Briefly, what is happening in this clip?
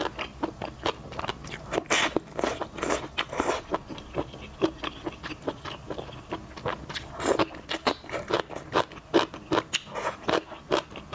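Close-miked eating: wet chewing and smacking of wide potato noodles and vegetables in chilli oil, with a few louder noodle slurps spread through.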